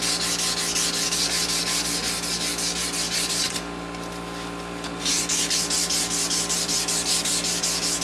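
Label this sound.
sanding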